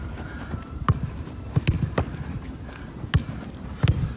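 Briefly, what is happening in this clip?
Football being kicked in a passing drill.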